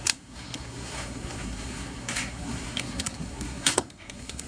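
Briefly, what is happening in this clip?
Glass vacuum tubes being rocked and pulled from their sockets in a Roberts 1725 reel-to-reel's chassis: scattered small clicks and clinks of glass and metal pins over a steady low rumble.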